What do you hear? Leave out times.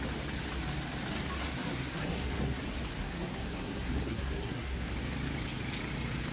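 Steady rain falling, with a constant low rumble of road traffic underneath.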